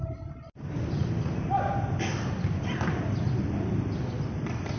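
Open-air football training-ground ambience: a few dull thuds of footballs being kicked or caught among faint distant voices. The sound drops out for a moment under a second in.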